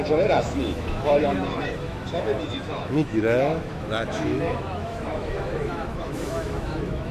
Tehran Province, Tehran, District, Enghelab St, No., Iran - Book sellers on the street